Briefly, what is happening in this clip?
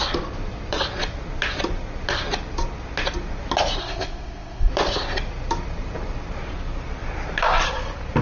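A spoon tapping and scraping beaten egg out of a plastic mixing bowl.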